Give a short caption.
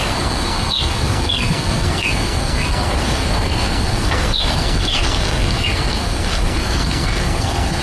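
Wild birds calling.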